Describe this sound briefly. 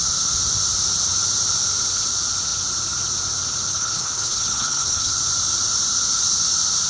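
Massed chorus of 17-year periodical cicadas.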